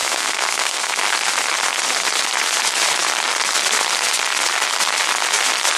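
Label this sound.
rain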